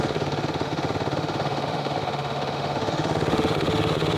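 Dirt bike engine idling just after a kick start, with steady, even firing pulses. It quietens a little through the middle and grows louder again near the end.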